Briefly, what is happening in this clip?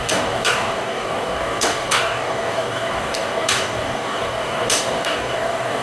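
Sharp clicks from the numbered metal adjustment ring on an Asclepion MCL30 Er:YAG laser handpiece as it is turned by hand, about ten clicks at uneven intervals, several in quick pairs. A faint steady hum runs underneath.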